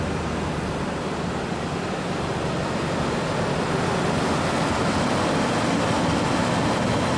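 An OBS Chevy pickup's 4.3-litre V6 running steadily just after its first start on a new battery, a loud, even rushing sound from the open engine bay.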